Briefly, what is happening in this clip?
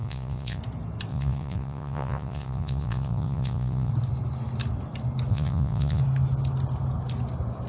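Wood logs burning on a fireplace grate, crackling with many irregular sharp pops over a low steady rumble of the flames.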